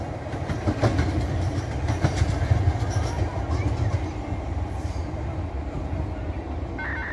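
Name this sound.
electric train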